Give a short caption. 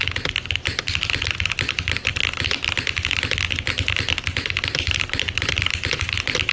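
Fast, continuous typing on a custom Velvet Pro mechanical keyboard: lubed and filmed Nixie switches in a nylon plate with no foam, under GMK Yuru keycaps, giving a dense clatter of keystrokes that sounds full and hefty.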